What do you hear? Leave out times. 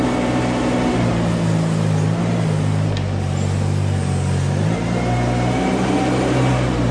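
Compact farm loader's engine running steadily at working revs, with a steady whine from the drive over it; the revs dip briefly a few times as the machine slows and picks up again.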